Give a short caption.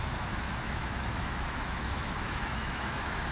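Steady road traffic noise from a queue of slow-moving cars in a jam, with no single vehicle standing out.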